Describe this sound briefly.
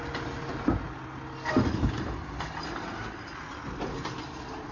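Garbage truck working: a steady mechanical whine under the engine, with several sharp clanks and knocks.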